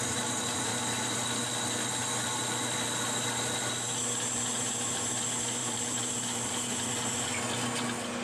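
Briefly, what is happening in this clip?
Metal-cutting bandsaw running through 1.5-inch 6061 aluminum chime tubing.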